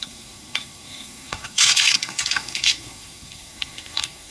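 Small metal rivets clicking and rattling as they are handled and pushed into the holes of a Kydex sheath: scattered light clicks, with a dense burst of rattling about two seconds in lasting about a second.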